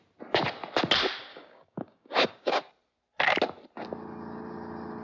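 A stage microphone and stand, lying on the floor, scraping and clattering in several short bursts. About four seconds in, a steady hum with several tones starts and runs until near the end.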